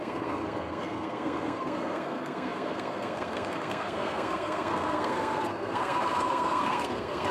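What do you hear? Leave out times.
Sur-Ron X electric dirt bike riding along at speed: a steady electric-motor whine over tyre and wind rush.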